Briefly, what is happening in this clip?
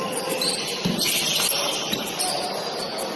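Basketball game sounds on a gym court: sneakers squeaking in short high chirps.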